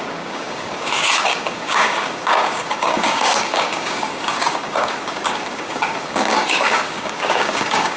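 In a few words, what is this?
plastic wrap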